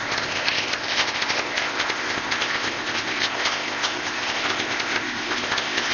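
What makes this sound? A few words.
model train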